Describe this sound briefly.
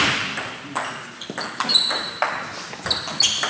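Table tennis rally: the ball clicks sharply off the bats and the table in quick alternation, each hit ringing briefly in the hall.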